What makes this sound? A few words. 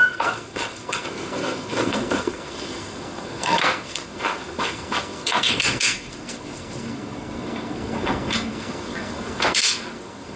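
hand tools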